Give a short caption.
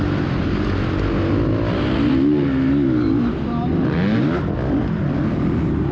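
Several motocross bikes racing, their engines revving up and down over and over as the riders accelerate and shift, with several engines overlapping.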